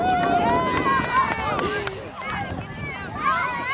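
Several overlapping voices of children and adults chattering and calling out at once, with no single clear speaker. A few sharp clicks come in the first second or so.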